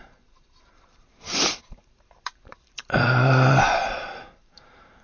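A man's voiced sigh: a hummed "hmm" about three seconds in that trails off into a long exhale, after a short breath earlier on. There are a couple of faint clicks from hard plastic model parts being handled.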